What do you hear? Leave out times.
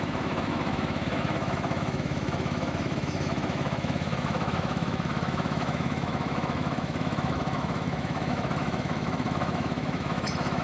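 Small petrol engine running steadily, belt-driving a dry coffee hulling machine and its blower fan.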